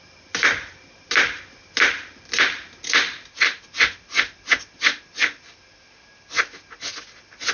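Kitchen knife chopping a white onion on a plastic chopping board: a row of sharp cuts that quicken partway through, a short pause, then a few more uneven cuts.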